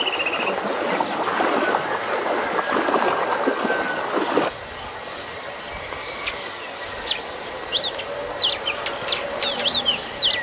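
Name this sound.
spillway water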